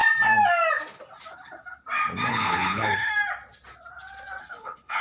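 Gamefowl roosters crowing several times in a row: one crow trails off about a second in, another comes about two seconds in, a fainter crow follows, and a new crow starts near the end.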